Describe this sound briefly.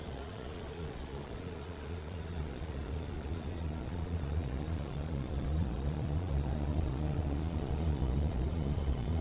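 Alstom Movia R151 metro train at an underground platform.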